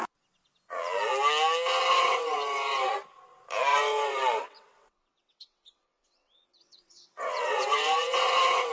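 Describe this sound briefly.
A series of animal calls.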